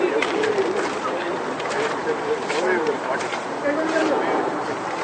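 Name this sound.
voices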